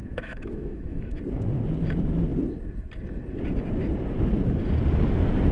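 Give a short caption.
Wind buffeting the camera microphone in paraglider flight.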